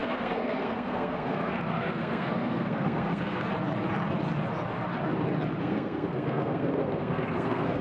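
Avro Vulcan delta-wing bomber's four Rolls-Royce Olympus jet engines running loud and steady as it climbs away, growing a little louder about two and a half seconds in.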